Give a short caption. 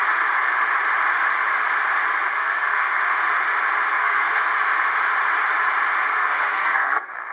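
Cherokee CBS-1000 CB base station's speaker giving a steady band-limited hiss of receiver static.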